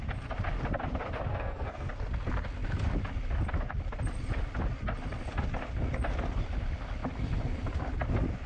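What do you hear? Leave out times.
Mountain bike ridden fast down a dry, loose dirt trail: steady tyre noise on the dirt with the bike rattling and knocking over bumps, and a low rumble of wind on the microphone.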